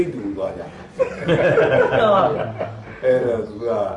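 An elderly Buddhist monk talking, breaking into loud laughter for about a second and a half a little over a second in.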